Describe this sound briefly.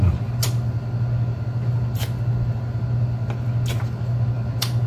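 Close-up mouth sounds of eating saucy chicken wings: irregular wet smacks, clicks and chewing, with fingers licked clean, over a steady low hum.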